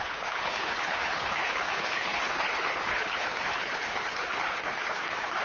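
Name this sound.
audience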